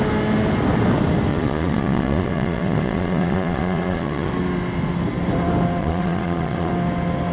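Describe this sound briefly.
BMW S1000RR's inline-four engine under way. It cruises steadily, the revs sink as it eases off.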